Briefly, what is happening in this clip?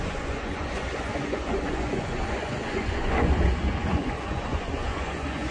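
Heavy diesel machinery running, a steady low rumble.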